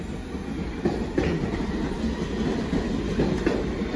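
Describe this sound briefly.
A New York City subway train pulling out and accelerating past: its traction motors give a rising whine, and the wheels rumble and clatter over the rail joints. The sound builds to a loud passing rumble.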